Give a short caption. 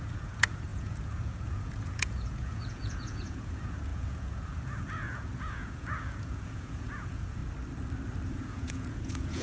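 A flock of birds flying overhead calling.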